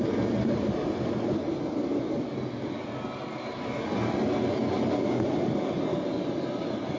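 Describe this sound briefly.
Electric model-railway motor car running along the track, its motor hum and wheel rolling noise carried straight into the camera mounted on it by a magnet: a steady drone with a few sharp clicks.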